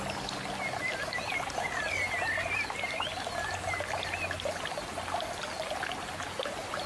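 Water from an aquarium's top-mounted filter pouring and trickling steadily into the tank, with many small splashes and a low steady hum. Birds chirp now and then.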